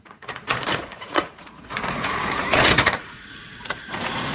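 A handful of separate knocks and clatter, the loudest about three seconds in, over a faint steady hiss.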